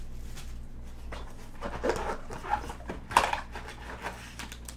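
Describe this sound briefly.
Plastic wrapping crinkling and tearing, with a cardboard trading-card box and its sealed contents handled by gloved hands.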